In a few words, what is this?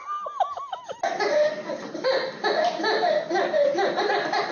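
baby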